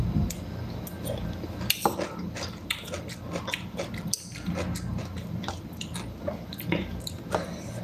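Close-up chewing of raw cucumber and tomato, with scattered short clicks and taps of a metal fork picking at the pieces in the bowl.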